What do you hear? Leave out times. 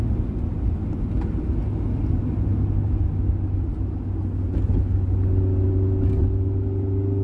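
Honda Prelude's G23 four-cylinder engine (F23 block, H22 head), heard from inside the cabin.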